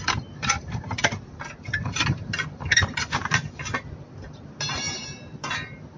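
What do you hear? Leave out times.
Steel pry bars clinking and scraping against a truck wheel's steel rim and side ring as the ring is levered off.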